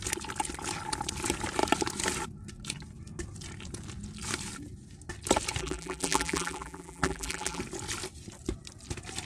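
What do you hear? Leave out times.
Chunks of dried dirt crushed and crumbled between the hands: a dense crackling and crunching, with crumbs and dust falling into a bucket of water. There are brief pauses between handfuls.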